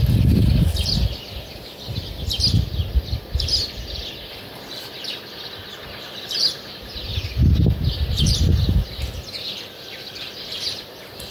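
Small birds chirping in short, frequently repeated high calls, over low rumbling bursts that are loudest about half a second in and again around seven and a half to eight and a half seconds in.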